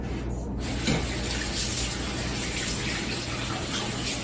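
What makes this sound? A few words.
water tap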